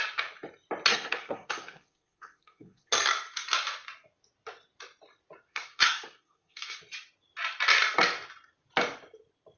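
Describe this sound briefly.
Steel saw blade and a small screw being worked into a plastic handsaw handle by hand: irregular short scrapes and clicks of metal on plastic.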